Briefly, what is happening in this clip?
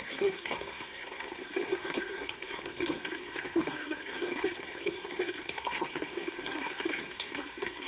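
Water running steadily from a bathroom tap into a sink, with small irregular splashes and drips.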